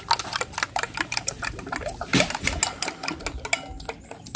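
Metal spoon beating raw eggs in a bowl: quick, even clicks, several a second, as the spoon strikes the bowl.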